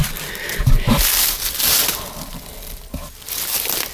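Rustling and crinkling of a poncho-tarp's fabric and dry oak leaves as the shelter is handled and stepped around, with a couple of sharp clicks at the very start. The scratchy noise is loudest for the first two seconds, then fades to a faint rustle.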